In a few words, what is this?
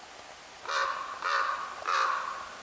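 crow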